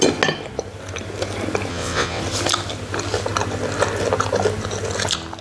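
Close-miked biting and chewing of food, mostly a hand-made rice ball, with a few sharp clicks near the start as the wooden fork and spoon are set down in the bowl.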